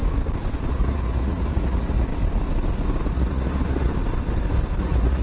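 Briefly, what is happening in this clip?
Motorcycle being ridden at road speed, heard from the rider's camera: a loud, steady rumble of wind on the microphone with the engine running underneath.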